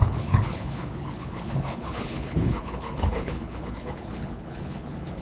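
Golden retriever panting quietly.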